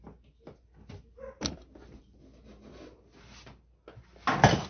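Handling noises around an opened washing machine: scattered light clicks and knocks, and one louder clatter about four and a half seconds in.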